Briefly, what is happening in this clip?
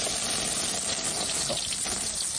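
Hot oil sizzling steadily in a wok.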